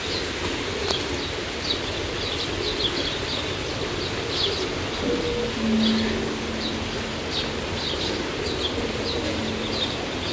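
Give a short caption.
Domestic pigeons cooing in a wire-mesh loft during steady rain, with frequent short high chirps over the rain.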